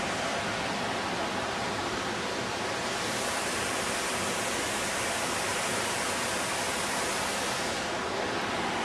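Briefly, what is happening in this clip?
Small roadside waterfall cascading down a mossy rock face: a steady rush of falling and splashing water.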